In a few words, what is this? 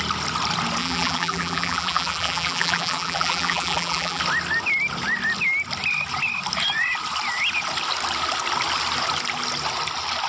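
snapping stalks, water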